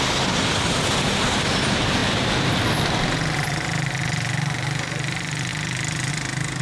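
Street traffic with motorcycle engines running, a steady rumble that eases a little near the end.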